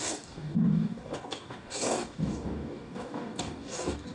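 A person slurping spicy soup noodles off chopsticks and chewing, in several short separate bursts.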